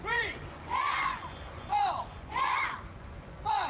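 A taekwondo drill in call and response: an instructor's single short called command, three times about a second and a half apart, each answered by a group of children shouting together in unison.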